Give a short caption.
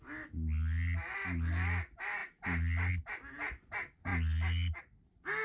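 Loud duck quacking.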